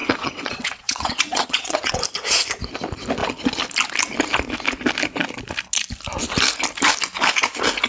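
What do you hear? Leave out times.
Close-miked chewing of spicy fried rice: continuous wet, crunchy mouth sounds.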